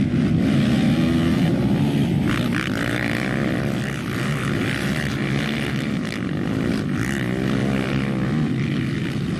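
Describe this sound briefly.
A pack of racing ATVs running hard, many engines revving together, their pitch rising and falling as the quads pass close by and pull away.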